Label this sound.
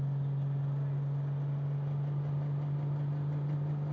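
tractor engine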